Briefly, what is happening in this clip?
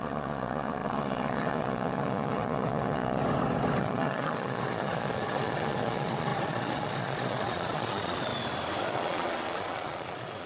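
English Electric diesel locomotives, a Class 37 and a Class 20, approaching under power and passing with their engines thrashing.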